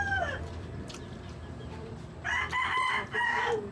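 A rooster crowing twice: the falling tail of one crow dies away about half a second in, then a second full crow comes about two and a half seconds in and lasts over a second.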